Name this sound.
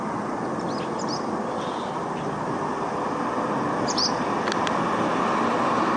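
sparrow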